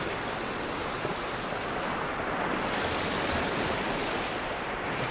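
Small ocean waves breaking and washing up a sandy beach, the hiss of the surf swelling twice, about three seconds apart.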